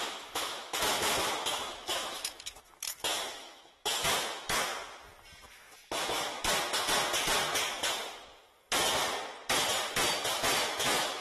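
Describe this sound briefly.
Semi-automatic pistol firing through a USPSA stage.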